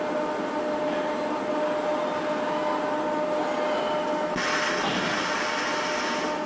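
Steady hum of car-factory assembly machinery, with a constant tone running through it. About two-thirds of the way in there is a sharp click, then a brief hiss lasting about half a second.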